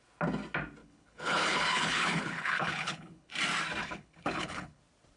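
Scraping strokes of a baking pan being slid across the brick hearth of a Russian oven: a short scrape, a long one of about two seconds, then two shorter ones.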